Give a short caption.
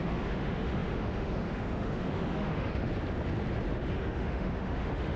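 Steady low rumble of a car ferry's engines while it berths, mixed with wind buffeting the microphone on the open deck.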